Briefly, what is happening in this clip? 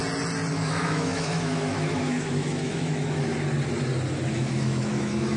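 A field of winged sprint cars racing on a dirt oval, their V8 engines revving together, the pitch rising and falling in slow waves as the pack goes down the straights and through the turns.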